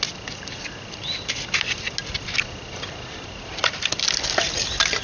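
Irregular sharp crackles and clicks of dry wood, sparse at first and coming thick and fast about four seconds in, over a faint steady high whine.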